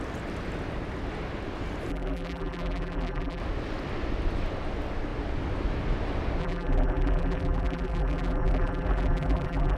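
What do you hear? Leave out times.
Steady low rumble and water wash of the vehicle carrier GLOVIS SKY passing close by, with wind buffeting the microphone.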